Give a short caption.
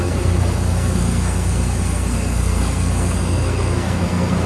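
Steady low mechanical hum with a faint even hiss over it.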